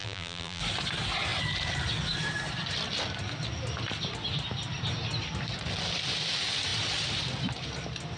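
Outdoor ambience under a handheld camera, with a steady low rumble, scattered light clicks and rustles, and a soft hissing swell about six seconds in.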